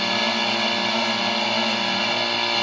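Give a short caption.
Engine of a portable fire pump running steadily at a constant speed, pumping water from a pond into a fire hose.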